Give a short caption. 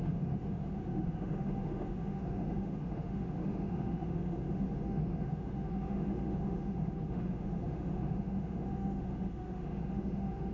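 Steady engine and tyre noise heard inside a car cruising at about 60 to 70 mph: an even low rumble with no sudden changes.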